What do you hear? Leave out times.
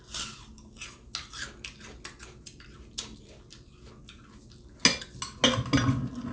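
Close-miked chewing of bread, with small crunchy clicks and mouth sounds.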